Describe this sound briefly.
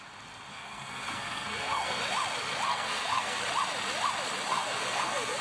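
Street traffic on a slushy road: heavy trucks and cars passing with a steady hiss of tyres on wet snow, cut off abruptly a few times.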